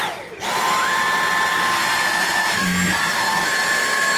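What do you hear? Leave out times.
Dyson V6 cordless handstick vacuum running with the miniature turbo tool fitted: a loud, steady high whine with a rushing hiss.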